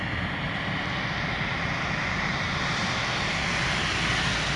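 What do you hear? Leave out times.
Boeing 737-800's CFM56 jet engines passing low overhead on final approach.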